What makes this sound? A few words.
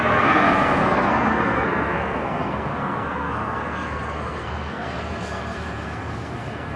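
car and airliner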